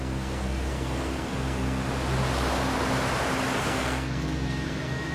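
Surf breaking on a pebble shore, a rushing wash that swells and then cuts off abruptly about three and a half seconds in. It gives way to a steady machine hum with a thin high whine.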